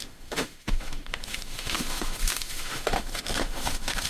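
Plastic wrapping on Panini Select basketball card packs and boxes being torn open and crinkled by hand: a dense run of sharp crackles.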